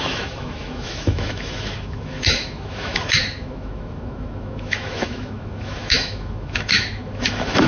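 Several short, sharp clicks at irregular intervals over a quiet room background, the loudest about two seconds in.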